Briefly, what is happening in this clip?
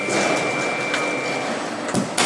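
Factory assembly-line noise.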